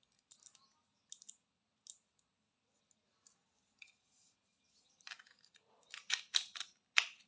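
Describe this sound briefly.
Plastic shell of a pTron Bassbuds earbud charging case being handled and fitted back together. Scattered light clicks and taps.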